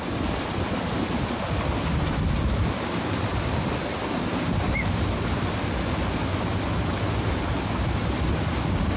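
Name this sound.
water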